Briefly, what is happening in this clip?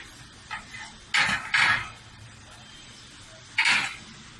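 A modular kitchen trolley drawer being handled.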